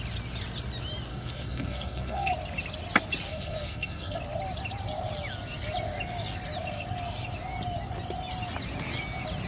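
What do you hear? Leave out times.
Wild birds calling.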